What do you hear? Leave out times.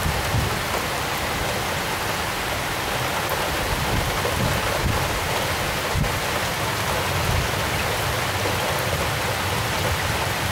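Heavy rain pouring down in a steady hiss, with a few brief low rumbles.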